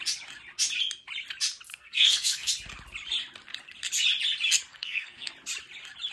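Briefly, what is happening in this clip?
A flock of budgerigars chattering and chirping non-stop in quick, high warbles.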